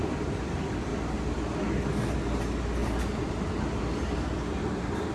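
MBTA Green Line light-rail car running along the track: a steady low rumble of wheels and motors, with a few faint high ticks.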